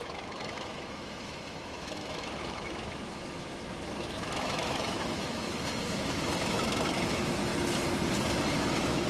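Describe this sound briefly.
Colas Rail Class 37 diesel locomotives, with their English Electric V12 engines, approaching and passing on a test train.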